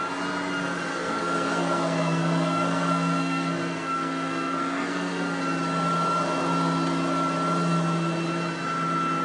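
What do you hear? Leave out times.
Riccar Supralite Sand Trap lightweight upright vacuum running on carpet, its motor giving a steady high whine while the brush roll works the pile. The pitch dips slightly now and then as it is pushed back and forth.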